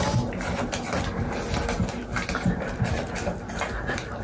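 Green silicone whisk stirring a thick toffee, butter and ground-walnut mixture in a stainless steel saucepan: faint, irregular clicks and soft scraping as it works against the pan.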